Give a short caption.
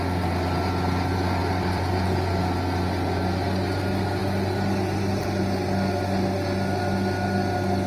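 Compact tractor's diesel engine running under load while driving a rotary tiller, with a high whine above the engine note.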